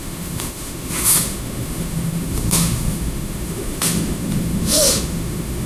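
Lenormand cards being handled: a few light snaps and soft swishes as cards are drawn from a fanned deck and laid down, over a faint low hum.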